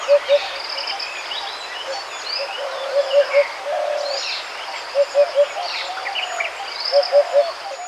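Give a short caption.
Forest bird chorus.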